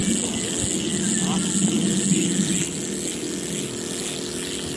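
Steady, high-pitched insect chorus droning over a low rumble.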